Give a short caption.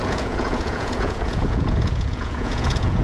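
Wind rumble on the camera microphone and the clatter of a mountain bike rolling down a rough dirt trail: tyres on loose ground and rattling from the bike, with many sharp clicks and knocks.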